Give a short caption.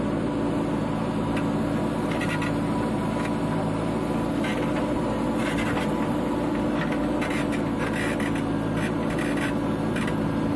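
JCB 3DX backhoe loader's diesel engine running steadily under load while the backhoe digs.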